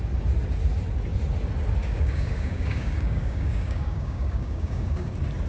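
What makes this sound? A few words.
freight train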